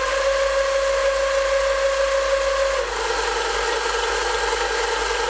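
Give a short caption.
OSET 20.0 electric trials bike's motor and drivetrain whining as the rear wheel spins off the ground under steady throttle.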